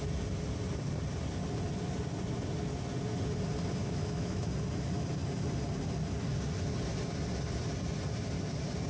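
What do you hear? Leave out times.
Steady, loud rumble of rushing air around a glider's cockpit in flight, buffeting the microphone.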